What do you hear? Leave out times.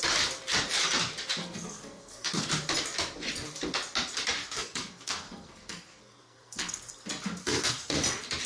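A Doberman's claws clicking and scrabbling rapidly on a hardwood floor as it spins and dashes about, in four bursts with short pauses between.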